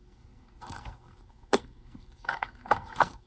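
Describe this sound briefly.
Light handling noises of plastic cups and plastic table sheeting: rustling and small clicks.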